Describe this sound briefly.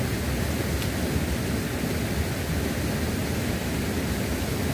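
Steady rushing of a waterfall and its fast-flowing river water.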